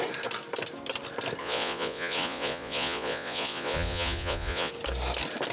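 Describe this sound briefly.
Rapid, irregular clicks and knocks from work on a truck's rear axle and floor jack as the axle is shifted into line with the leaf spring hole.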